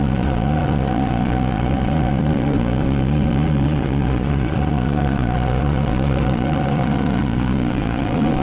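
Go-kart's small engine running steadily as the kart drives the track, heard from the kart itself, with a faint tone that wavers slightly in pitch.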